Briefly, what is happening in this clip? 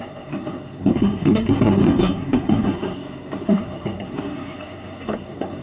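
Many fireworks and firecrackers going off at once: a continuous, irregular rattle of bangs and crackles over a low rumble.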